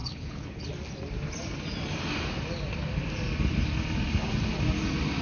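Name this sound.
motor vehicle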